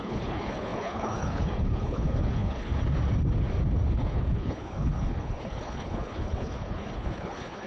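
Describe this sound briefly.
Boeing 777-300ER's GE90 turbofan engines running at taxi power as the jet rolls slowly.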